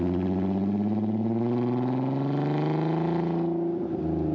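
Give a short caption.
Car exhaust recorded right at its quad carbon-fibre tips while driving: the engine note climbs through the revs in repeated pulls, drops sharply at each gear change and sweeps down as the car slows.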